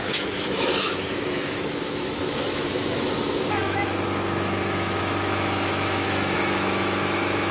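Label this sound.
fire hose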